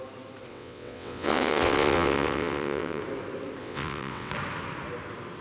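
A loud bang about one and a half seconds in, dying away slowly in the echo of a large sports hall, followed by a few sharper knocks, with faint voices underneath.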